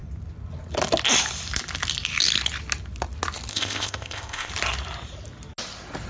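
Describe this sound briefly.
A car tyre rolling over and crushing paintballs and plastic containers.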